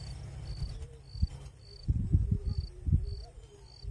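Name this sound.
insect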